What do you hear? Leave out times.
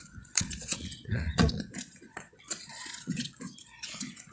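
Irregular clicks, crackles and small splashes of water being stirred by hand.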